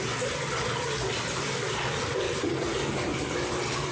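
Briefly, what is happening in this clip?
Water poured in a steady stream from a pitcher into a bowl already holding water, splashing continuously.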